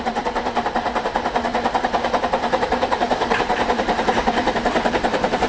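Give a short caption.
Narrow-gauge steam train running past.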